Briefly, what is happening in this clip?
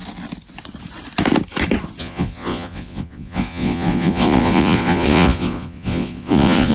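Hands handling a cardboard shipping box and peeling and picking at the packing tape on its lid: scattered scrapes, taps and tearing of tape.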